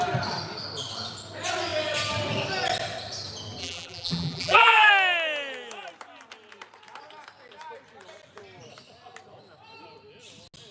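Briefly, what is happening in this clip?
Basketball bouncing on a hardwood gym floor during a youth game, with players and spectators calling out in a large, echoing hall.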